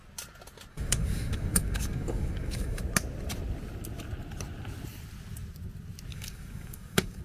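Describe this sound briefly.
A knife whittling a wooden stick.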